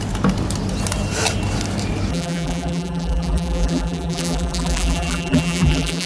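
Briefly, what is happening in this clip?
Plastic candy-bar wrappers crinkling and tearing as they are handled and opened, in scattered bursts of crackle, over a steady low hum.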